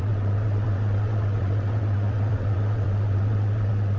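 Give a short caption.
Fokker 50 turboprop in cruise, heard on the flight deck: a loud, steady low propeller drone with an even rush of engine and airflow noise over it, unchanging throughout.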